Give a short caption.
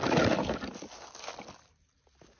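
Close handling noise from hands and a plastic toy tub on dry grass and leaves.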